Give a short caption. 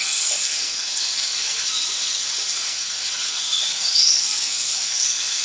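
Several forest birds singing and calling together.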